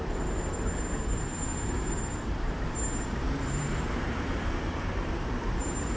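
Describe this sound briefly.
Road traffic on a town street: car engines and tyres passing, a steady rumble.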